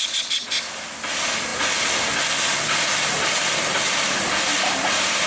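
Steam hissing from NSW 36 class steam locomotive 3642, pulsing roughly twice a second over a faint low hum. A brief rapid ticking opens the sound.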